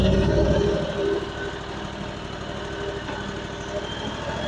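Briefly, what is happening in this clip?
Small engine of a Fland FL45 mini articulating wheel loader running.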